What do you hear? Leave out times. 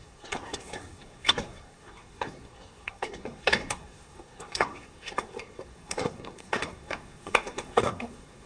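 Irregular metallic clicks, clinks and light knocks as a new rear drum brake shoe and its hold-down pin and springs are worked into place against the steel backing plate.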